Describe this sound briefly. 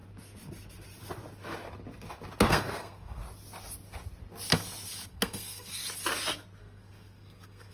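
Slime and its add-ins being squeezed, stirred and handled.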